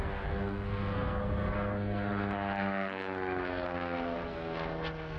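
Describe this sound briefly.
One Design aerobatic monoplane's piston engine and propeller during an aerobatic display, its note repeatedly rising and falling in pitch as power and airspeed change through the manoeuvres.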